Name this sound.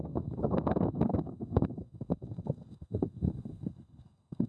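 wind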